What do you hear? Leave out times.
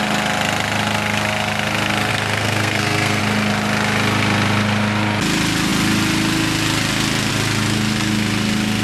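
Partner P145107H ride-on lawn tractor with its mower deck and grass bagger, engine running steadily under mowing load.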